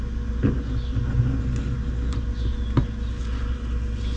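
Steady low hum with a few light clicks of greased metal parts as a gear is worked down onto its shaft inside an opened Bafang M620 e-bike mid-drive motor, three clicks in all, the last near the end.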